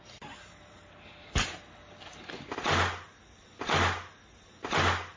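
A hand slapping a crumpled plastic-paste toy balloon film down on a wooden table. One sharp knock comes first, then four loud slaps about a second apart, each with a brief crackle of the plastic.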